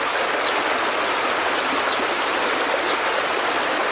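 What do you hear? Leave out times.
Running water, like a flowing stream: a steady, even sound that does not change throughout.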